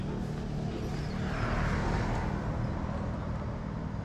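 Road traffic: a steady low rumble, with a vehicle passing that swells and fades about two seconds in.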